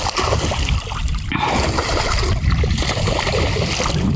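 Water splashing and sloshing at the surface as a hooked bonefish thrashes close to the canoe, with wind rumbling on the microphone.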